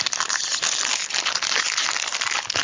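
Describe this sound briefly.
Foil wrapper of a Topps Bazooka trading-card pack crinkling and tearing as it is ripped open by hand and the cards are pulled out: a loud, continuous run of dense crackles.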